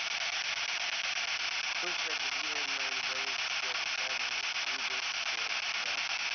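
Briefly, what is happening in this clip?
Steady radio static hiss that cuts out briefly a few times.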